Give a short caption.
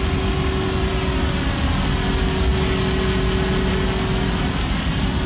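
Blade 300X electric RC helicopter flying at a distance.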